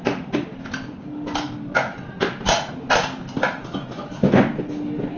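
Irregular sharp clicks and knocks, about a dozen, the loudest about four and a half seconds in, from handling a ceiling LED light fixture and stepping down an aluminium ladder.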